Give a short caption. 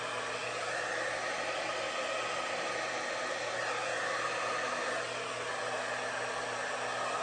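Hand-held hair dryer running steadily, blowing wet acrylic paint outward into bloom shapes, its rushing air sound swelling and easing slightly as it is moved over the canvas.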